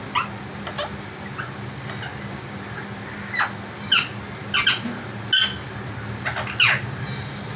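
Indian ringneck parakeet giving a string of short, sharp chirps and squeaks, the loudest about five and a half seconds in and a falling squeak near the end.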